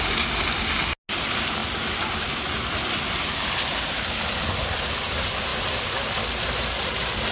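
Plaza fountain jets splashing: a steady rush of falling water, broken by a brief cut-out about a second in.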